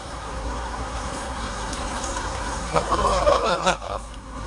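Geese giving one call of about a second, about three seconds in, over a steady low background rumble.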